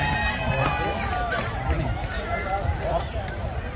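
Players and onlookers calling out and talking during a kick-volleyball rally, with one long drawn-out shout that ends about a second in. Wind rumbles on the microphone, and a few sharp knocks come through.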